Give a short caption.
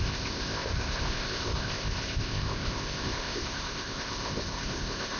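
Wind buffeting the microphone in a low, uneven rumble over a steady, even hiss.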